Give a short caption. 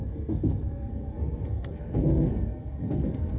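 Nankai 8000-series and 1000-series electric train running, heard from the cab: a steady rumble of wheels on rail with a steady whine.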